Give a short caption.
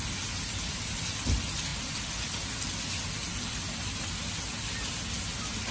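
Steady downpour of heavy rain falling on grass and open water.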